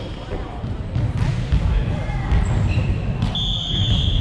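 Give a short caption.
Indoor volleyball play in a large sports hall: the ball is struck with sharp smacks, there are short high squeaks of sneakers on the hardwood court, and players call out to each other without clear words.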